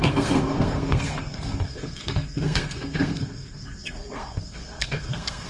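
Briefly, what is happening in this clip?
Crickets chirping steadily, with scattered clicks and clinks of eating by hand from a plate and muffled talk in the background.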